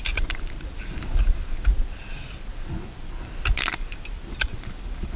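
Ice axe picks striking glacier ice: one hard strike about halfway, with lighter clicks and knocks around it.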